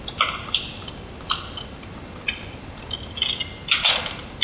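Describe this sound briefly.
Typing on a computer keyboard.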